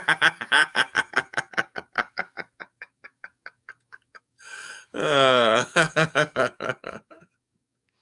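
Men laughing: a run of quick laugh pulses, about four a second, fading away over some four seconds, then a second, louder burst of laughter with a falling pitch a little after four and a half seconds in.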